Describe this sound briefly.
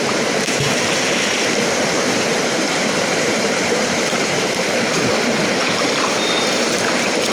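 River water flowing and rushing steadily, with a few faint ticks and small splashes.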